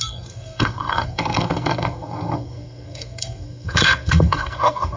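Small clicks, taps and rustles of hand work at a fly-tying vise: thread being wrapped and locked in and small metal tools handled. There is a louder knock about four seconds in.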